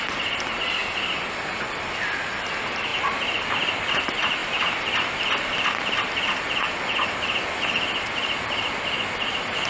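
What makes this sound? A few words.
animal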